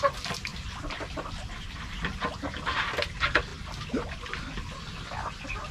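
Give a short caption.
Plastic poultry drinker being handled.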